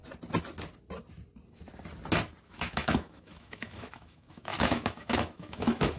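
Cardboard shipping box being opened by hand: its packing tape torn off in a series of short ripping bursts, with the cardboard flaps scraping and rustling. The loudest tears come about four and a half to six seconds in.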